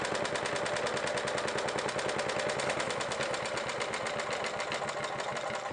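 Single-cylinder Briggs & Stratton 5S flathead engine on a 1953 Craftsman power reel mower running steadily, with a rapid, even popping of its firing strokes. The engine needs a head gasket: the owner says exhaust leaks out all around the head and it isn't running quite right.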